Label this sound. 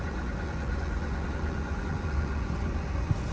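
combine harvester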